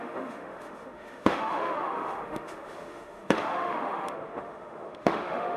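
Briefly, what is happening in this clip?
Aerial firework shells bursting overhead.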